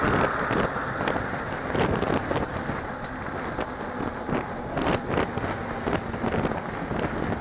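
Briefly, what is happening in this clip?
Wind rushing over the microphone of a camera riding on a moving electric unicycle, with tyre noise from the wheel rolling on pavement and repeated short knocks as it goes over bumps and joints.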